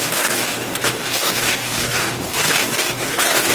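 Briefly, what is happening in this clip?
Plastic bubble wrap crinkling and rustling as it is pulled off a paintball marker, in a run of irregular bursts.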